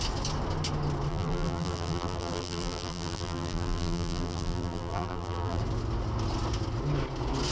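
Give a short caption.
Rally car engine running hard at high revs, heard from inside the cabin over road and tyre noise.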